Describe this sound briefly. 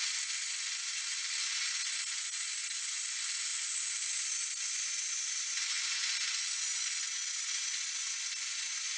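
Bandsaw cutting a small maple block, heard as a loud, steady hiss with no motor hum beneath it. It starts and stops abruptly.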